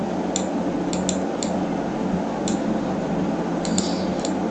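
Computer mouse clicking, about eight short clicks at irregular intervals, over a faint steady hiss and hum from the microphone.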